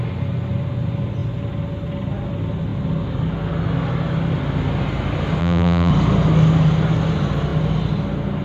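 Air hissing through a hose chuck into a car tyre being inflated, over a steady low mechanical drone that grows louder about five and a half to six and a half seconds in.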